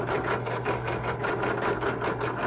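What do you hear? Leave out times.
Benchtop drill press running steadily with a constant motor hum while it drills holes through a metal hinge held on a wooden block.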